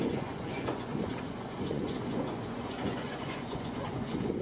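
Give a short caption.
Tractor driving along a gravel track: its engine runs steadily under a constant rattle and clatter of the ride.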